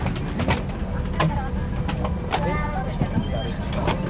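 Steady low rumble in the cabin of an Airbus A340-300 airliner parked before pushback, with faint passenger voices and scattered clicks. A brief high tone sounds near the end.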